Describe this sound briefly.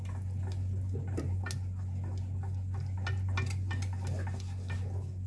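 A silicone whisk stirring thick béchamel sauce in a saucepan, making quick irregular clicks and soft scrapes against the pan, over a steady low hum.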